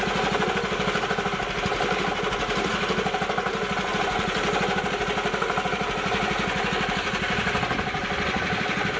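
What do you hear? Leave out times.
Small engine of a mini tractor styled as a Massey Ferguson 360, running steadily as it pulls a loaded trailer over rough dirt.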